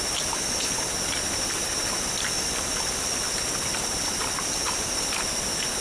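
Wild hog chewing fermented corn bait: irregular soft crunching clicks, a few a second, over the steady hiss of a trail camera's microphone.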